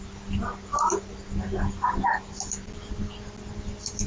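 A few faint computer mouse clicks, some in quick pairs, over a low steady hum.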